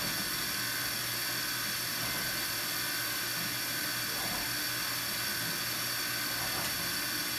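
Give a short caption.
1998 Haas HS-1RP CNC horizontal mill running a machining program, its spindle turning a small cutting tool at the work. There is a steady hum with several constant tones.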